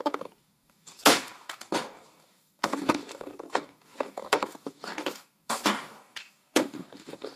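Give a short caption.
Hockey pucks being shot with an Easton 65S stick: a string of sharp cracks as the blade strikes the puck, with pucks slamming into the plywood boards behind the net.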